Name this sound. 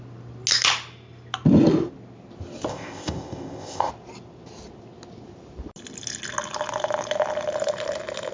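pouring beer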